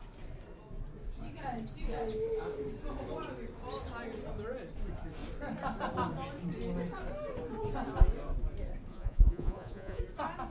vancouver, grouse mountain, skyride station
at grouse mountain ground station - people entering the cabin, talking youth group
soundmap international
social ambiences/ listen to the people - in & outdoor nearfield recordings